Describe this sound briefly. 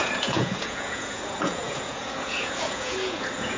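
Steady high-pitched insect chorus, with a few small clicks and knocks over it.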